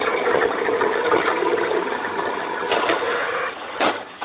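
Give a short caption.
O gauge model diesel shunter running slowly, its small electric motor and gears whirring steadily as it propels a short rake of wagons along the track.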